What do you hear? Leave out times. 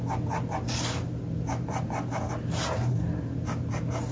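Pencil lead scratching on paper in many short, quick, light strokes as fine radiating iris lines are drawn, over a faint steady low hum.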